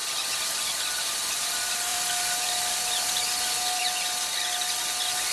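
A shop press pushing a Ford 9-inch axle shaft through its new wheel bearing, with a steady hiss throughout. A faint thin squeal comes in about one and a half seconds in and lasts until near the end, as the bearing slides onto the shaft.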